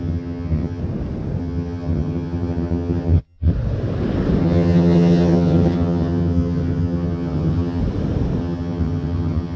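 Ocean surf washing and breaking against shore rocks, a steady rushing noise mixed with wind buffeting the microphone, swelling louder about four and a half seconds in. The audio cuts out completely for a moment about three seconds in.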